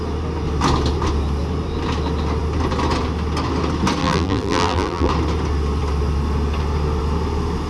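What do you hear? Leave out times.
Tata Hitachi hydraulic excavator's diesel engine running with a steady low drone as the machine digs and swings, with short knocks scattered throughout.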